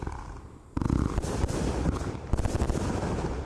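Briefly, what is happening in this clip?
Iskra Neon King compound firework battery firing a fast run of mixed-calibre shots that launch and burst one after another.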